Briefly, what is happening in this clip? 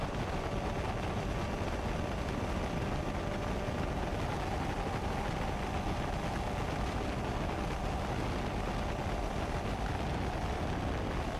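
Shifter kart's two-stroke engine running under a heavy rush of wind, its pitch drifting slowly up and down rather than revving sharply.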